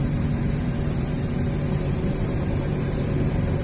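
Insects chirping in a steady, unbroken high-pitched drone, with a faint low hum beneath.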